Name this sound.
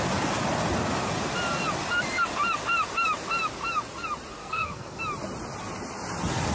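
ocean waves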